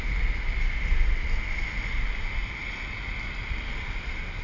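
Wind buffeting a hand-held GoPro's microphone: a low, steady rumble with a fainter steady hiss above it.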